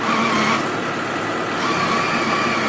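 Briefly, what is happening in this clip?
Tractor engine running steadily to drive a Gafner Roto two-sided spreader.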